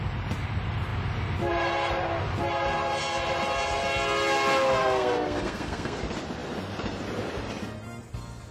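Norfolk Southern diesel locomotives' air horn blowing a short blast then a long one over the rumble of engines and wheels on rail as an intermodal train approaches. The horn chord drops in pitch near its end as the lead units go by, and the rumble then fades down.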